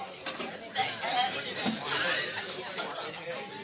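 Background chatter: several people talking at once in a room, with no words standing out clearly.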